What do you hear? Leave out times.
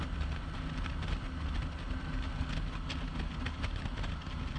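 Kawasaki Vulcan 900 V-twin engine running steadily at highway cruising speed, mixed with wind and road noise rushing over the camera.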